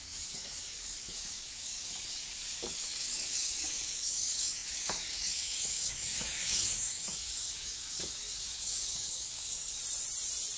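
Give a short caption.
Foam gun dispensing a bead of adhesive foam along the edge of a plasterboard sheet: a steady high hiss, with a few sharp clicks from the gun.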